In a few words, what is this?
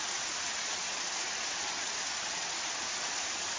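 water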